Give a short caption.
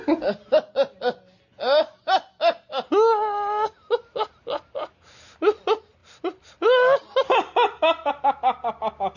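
Several people taking turns laughing loudly in put-on laughs, each a run of quick, evenly spaced "ha" syllables. The laugh changes abruptly a few times as one laugher replaces another.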